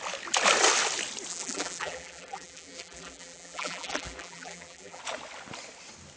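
A hooked barramundi thrashing at the water's surface beside a boat as it is netted, with a loud splash about half a second in. Smaller splashes and light knocks follow.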